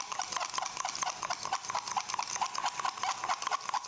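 Metal spoon clinking rapidly against a steel tumbler as instant coffee, sugar and warm water are beaten by hand into dalgona foam: an even run of several ringing clinks a second.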